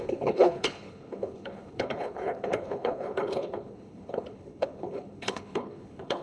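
Steel cone and spacers being slid onto a brake lathe's threaded arbor shaft by hand. Metal parts click and clink against each other, with a longer stretch of metal scraping on the shaft in the middle.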